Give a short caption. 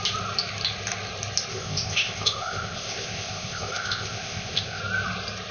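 Maida dough shell on a steel tumbler deep-frying in hot oil in a kadai.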